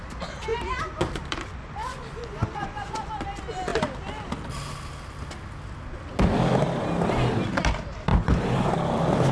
half pipe im park
ein skater in der half pipe, im friedrichshain-park
11.01.2008 16:00
Berlin, Germany